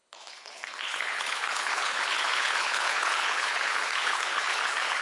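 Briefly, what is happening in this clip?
Concert audience applauding.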